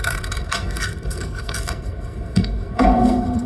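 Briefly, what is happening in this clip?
Cardstock being handled and punched with a 1 1/4-inch circle paper punch: a few soft clicks and rustles.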